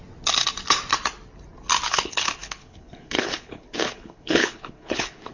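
Small black dog's mouth sounds close to the microphone: short crackling, crunching bursts in irregular clusters, stopping abruptly near the end.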